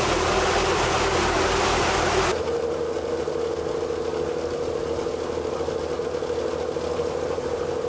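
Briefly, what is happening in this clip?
Boat engine running.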